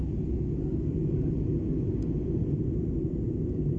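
Steady low rumble of an airliner's cabin in flight, engine and airflow noise heard from a window seat while the plane descends to land.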